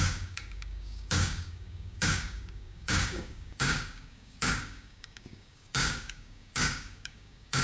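Silversmith's chasing hammer tapping a chasing tool on a silver plate set in pitch. Nine sharp taps come about one a second, each with a short ring, with a slightly longer pause about halfway.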